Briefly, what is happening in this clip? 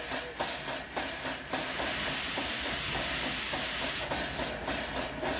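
Two-foot-gauge steam locomotive working.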